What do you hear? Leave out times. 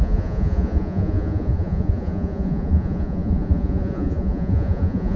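Inside the cab of a 2013 Scania R440 tractor unit under way: its 13-litre six-cylinder diesel runs with a steady low drone over road rumble, the engine note drifting gently up and down.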